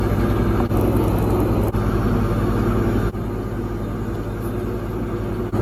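Steady low mechanical hum, like an appliance or fan motor running, with brief dropouts. The hum drops lower about three seconds in and comes back up near the end.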